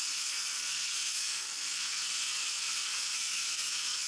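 Steady loud hiss of a fire hose stream spraying water onto a burning city bus, the water flashing to steam off the hot bus, dipping briefly about one and a half seconds in.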